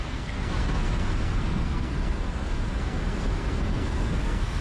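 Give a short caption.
City traffic on a rain-soaked road.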